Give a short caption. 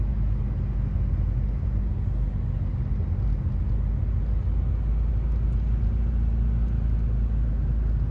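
Car engine running with tyre and road noise on a snow-covered road, heard from inside the cabin.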